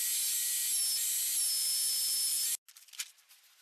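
Bench belt sander running with a small padouk wood block held against the belt: a steady high hiss with a thin whistling tone that comes and goes. It stops abruptly about three seconds in, leaving near silence with a few faint ticks.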